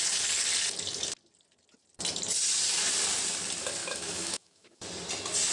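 Curry leaves and mustard seeds sizzling in hot mustard oil in a steel kadai, then boiled toor dal going in and being stirred with a spatula, the sizzle surging as it hits the oil. The sound cuts out abruptly twice, each time for under a second.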